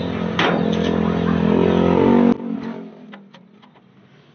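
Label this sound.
engine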